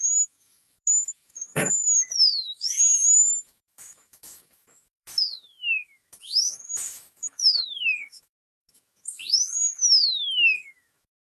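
High-speed air-turbine dental handpiece (dental drill) run in about eight short bursts against a tooth. Each burst is a high whine that rises and then slides down in pitch, over a hiss of air and water spray. There is a brief knock about one and a half seconds in.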